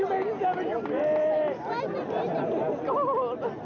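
Several spectators' voices talking and calling out over one another, with one long held call a little over a second in.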